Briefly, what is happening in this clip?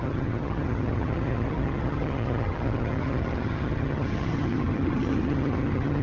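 Residential room tone: a steady low hum and rumble with a faint hiss above it.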